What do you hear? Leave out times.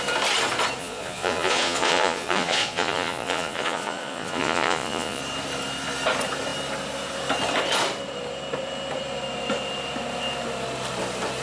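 Hitachi EX120 hydraulic excavator working: its diesel engine runs steadily under a high whine, broken by bursts of clatter and knocks as the bucket digs and shifts wet mud, about half a dozen times.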